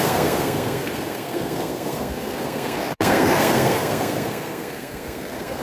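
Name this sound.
waves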